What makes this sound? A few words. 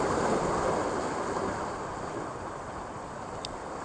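waves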